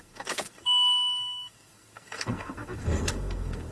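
A manual Land Rover Discovery's engine is switched off, a single steady dashboard chime sounds for just under a second, and then the starter cranks and the engine fires up again and runs at idle, restarted so the recalibrated gear indicator can take effect.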